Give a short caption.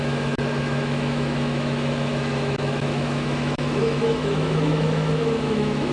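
Film projector running: a steady motor hum and whir.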